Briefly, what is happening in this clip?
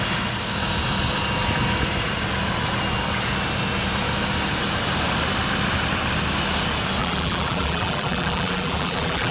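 The idling engine of a 2014 Dodge Ram 5500 bucket truck and the hydraulics of its Terex HR40 aerial lift run steadily as the boom is lowered to stow.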